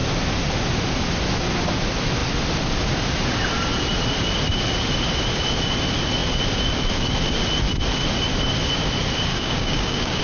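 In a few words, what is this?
insects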